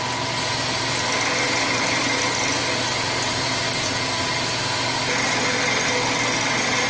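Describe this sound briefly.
Vertical milling machine running.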